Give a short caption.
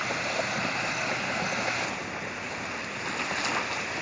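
Steady rushing hiss of a steam vent in a geyser basin.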